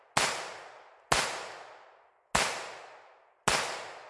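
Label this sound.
pistol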